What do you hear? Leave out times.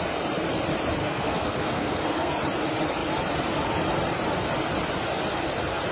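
Landslide of mine spoil and mud sliding into a flooded pit: a steady rushing rumble that holds at much the same level throughout.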